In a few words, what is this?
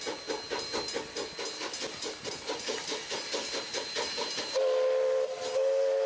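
steam locomotive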